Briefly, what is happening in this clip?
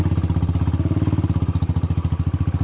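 Motorcycle engine running steadily at low speed with an even beat of firing pulses, held at a constant pace without revving while the bike is ridden over a rocky dirt track.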